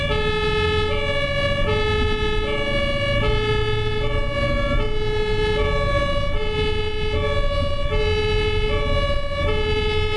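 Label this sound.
ambulance siren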